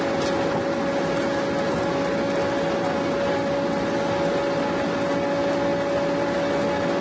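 Cabin noise inside a BMW sedan at about 310–325 km/h: a steady rush of wind and road noise with a steady engine tone under it, which fades out near the end.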